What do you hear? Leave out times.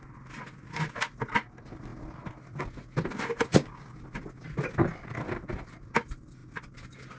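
Irregular clunks, knocks and scraping of plastic 5-gallon buckets and metal sawhorses being set down and moved while a countertop is shifted onto the buckets.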